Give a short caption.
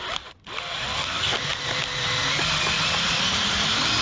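A power drill bores a large hole through the body of a Nokia 3310 mobile phone.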